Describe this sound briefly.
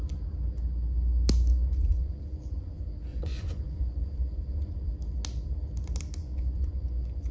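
Small plastic Lego bricks being handled and pressed together: scattered sharp clicks.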